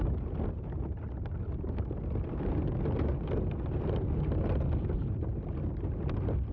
Vyžuonos, Lithuania, dried creeper plant
Contact microphone on hanging dried creeper plant
Utenos apskritis, Lietuva, 13 February 2022